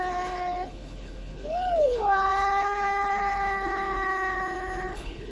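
A young boy's voice making long, drawn-out sung vowel sounds: a short held note, then after a brief pause a note that swoops up and down and is then held steady for about three seconds.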